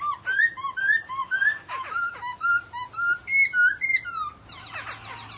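Caged songbird singing a fast run of short, clear whistled notes, each swooping up and down, about three notes a second, fading out near the end.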